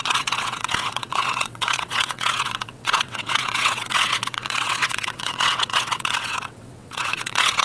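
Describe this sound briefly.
2x2 Rubik's Cube turned rapidly by hand through a solve: quick, continuous plastic clicking and clacking of its layers.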